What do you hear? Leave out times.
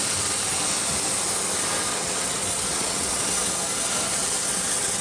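Pressure washer jet blasting spray-paint graffiti off a stone wall.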